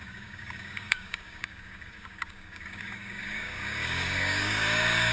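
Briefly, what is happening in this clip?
ATV engine idling with scattered clicks and knocks.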